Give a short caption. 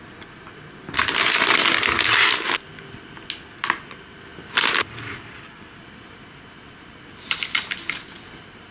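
Snack packaging crinkling and crunching in irregular bursts.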